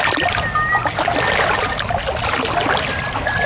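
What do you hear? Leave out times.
Legs wading through shallow flood water in a grassy paddy, irregular sloshing splashes with each stride. Short high calls repeat in the background.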